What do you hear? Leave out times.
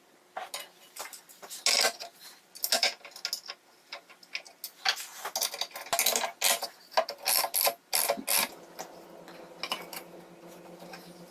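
Clicks, taps and clinks of metal parts and hand tools being handled while a guard-and-featherboard assembly is fitted to a jointer, played at triple speed.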